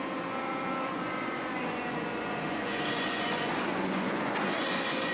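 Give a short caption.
Hydraulic excavator running: its engine a steady low hum.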